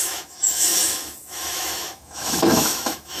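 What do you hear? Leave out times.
Heavy rhythmic breathing drawn in and out through a training mask.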